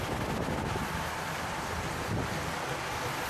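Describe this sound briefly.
City street traffic at night, a steady hum of road noise.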